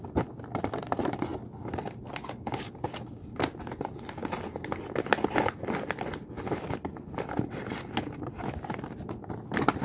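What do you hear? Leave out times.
A sheet of paper crinkling and rustling as it is handled and bent, with irregular sharp crackles.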